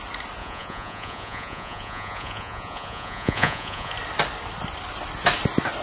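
A faint steady low hum, then a few short sharp clicks and knocks in the second half as the equipment and camera are handled.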